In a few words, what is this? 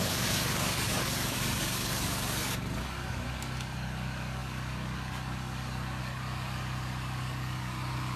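pressure washer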